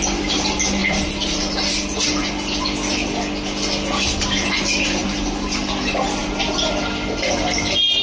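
Aquarium filter running: water trickling and bubbling with small irregular drips and splashes over a steady low hum. A short, louder high-pitched squeak about eight seconds in.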